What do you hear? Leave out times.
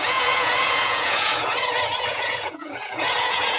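The six coreless motors and propellers of a JJRC H20C nano hexacopter whir in short spurts as the throttle is blipped.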